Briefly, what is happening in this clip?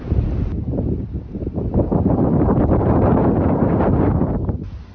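Wind blowing across a phone microphone outdoors, in gusts that rise and fall. The sound is heaviest at the low end and changes abruptly several times as short clips cut from one to the next.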